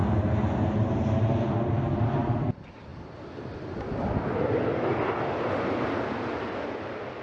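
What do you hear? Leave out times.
Jet engines of a Ryanair Boeing 737-800 airliner climbing away overhead after takeoff: a steady, loud jet roar with a high whine that slowly falls in pitch.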